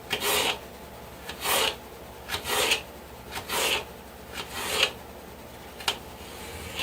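Kitchen knife slicing a raw potato into thin french-fry pieces on a plastic cutting board: seven short cuts, about one a second.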